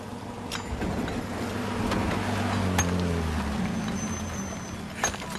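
A motor vehicle's engine running past. It swells in the middle and drops in pitch as it fades. A few sharp knocks of sledgehammers striking rock come through it.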